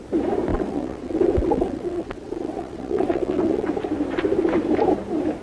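Pigeons cooing softly and continuously, with a couple of faint low thumps early on.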